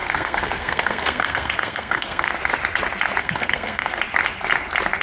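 Applause: a group of people clapping their hands, a dense, continuous run of sharp claps.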